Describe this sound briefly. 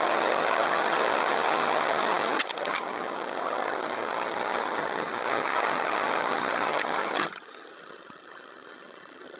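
Fast-flowing water rushing and splashing down a wild-water river slide channel, heard loud and close from a camera at the waterline.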